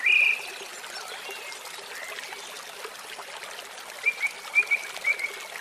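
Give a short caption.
Wire whisk stirring a thickening milk pudding mixture in a stainless steel saucepan, quietly. Over it come short high chirps.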